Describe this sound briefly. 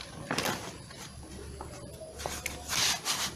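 An inflated scuba BCD being handled.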